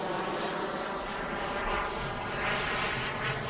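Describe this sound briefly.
Model jet turbine of an Elite Aerosports BDX radio-controlled jet, a steady whine of several tones that waver slightly as the jet flies overhead.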